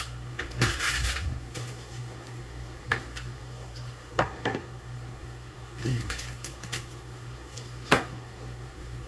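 Quick-release bar clamps being loosened and taken off a sand-casting flask, giving scattered clicks, ratchet snaps and metal clinks as they are released and set down, over a steady low hum.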